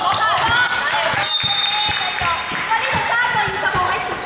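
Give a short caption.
A basketball dribbled and bouncing on a hardwood court, with players' voices calling and shouting throughout, all echoing in a large sports hall.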